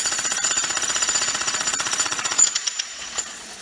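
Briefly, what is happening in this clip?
Hercules 15-amp electric breaker hammer (66 lb, 1-1/8 in. hex) pounding in a loud, steady rapid rhythm.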